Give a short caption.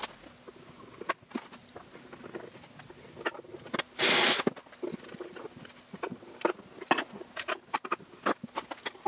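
Scattered light taps and clicks of a cast iron pull handle and screws being handled on a wooden box lid, with short noisy scrapes.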